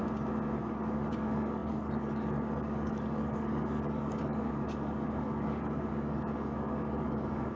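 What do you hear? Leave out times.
Steady cabin noise of an Airbus A320-214 in cruise, heard inside the cabin: the even drone of its CFM56-5B turbofans with rushing airflow. A constant low hum runs under fainter, higher steady tones.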